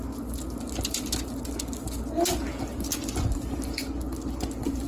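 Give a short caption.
Serrated knife sawing and crunching through crisp baked-potato skins on a foil-lined baking sheet, with scattered sharp clicks and crinkling of the foil.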